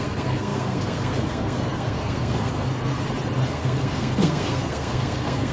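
Steady low hum over a constant background noise, with one short knock about four seconds in.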